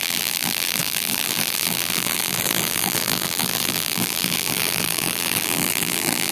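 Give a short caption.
DT668, a DT650-class 2-8-2 steam locomotive, working toward and past at close range, its exhaust chuffing in a steady beat that grows louder as it nears.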